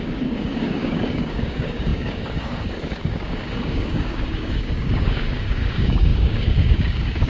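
Mountain bike riding down a dirt singletrack: tyre rumble and the bike's rattle, with wind buffeting the camera microphone, heavier in the second half. Near the end comes one sharp knock.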